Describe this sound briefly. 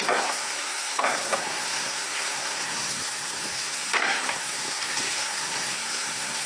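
Steady rain falling on a barn's metal roof, with about five separate knocks and thuds as a wooden pallet and heavy rubber mats are dropped onto a steel grid gate.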